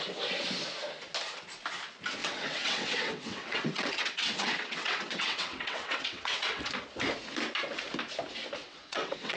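LED strip light being pulled and fed by hand through an opening at a wall receptacle box: irregular rustling and scraping with many small clicks as the strip slides against the box and wall, busiest in the second half.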